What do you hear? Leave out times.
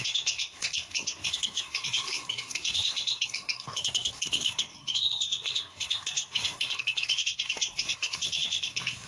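European goldfinches giving their wild twittering 'batbata' calls, a continuous run of rapid, high chirping phrases: the chatter goldfinches use in the wild to call to one another.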